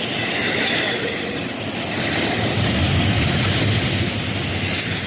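Double-stack intermodal freight train rolling past: steel wheels clicking over the rail joints over a steady rumble. The rumble grows louder for about a second near the middle.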